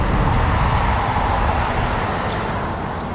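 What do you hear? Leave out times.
Road traffic passing while cycling.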